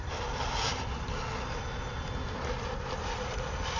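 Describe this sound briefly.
Wind buffeting the microphone: an uneven low rumble.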